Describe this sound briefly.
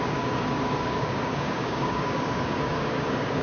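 Steady hum and hiss of commercial kitchen ventilation, with a faint steady high tone running through it.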